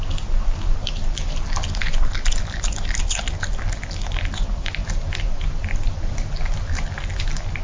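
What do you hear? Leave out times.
A white Pomeranian eating a crispy, air-fried chicken-and-cheese cutlet: chewing and crunching.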